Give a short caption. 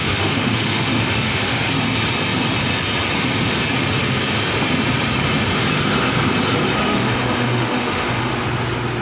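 Express train's LHB passenger coaches rolling past at speed, a loud steady rush of wheels on rails.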